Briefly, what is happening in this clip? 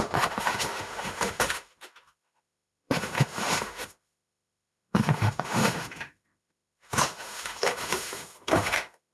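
A cardboard pizza box being handled: the lid opened, a slice grabbed and the lid closed. It comes as several separate bursts of rustling, scraping and thumping, with silence between them.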